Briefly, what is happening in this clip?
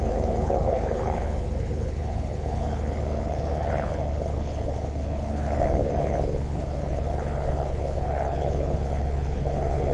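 A steady low motor-like hum.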